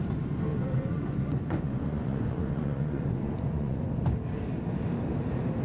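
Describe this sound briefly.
Steady low rumble of engines and airflow inside an Airbus A330's passenger cabin during the descent on approach.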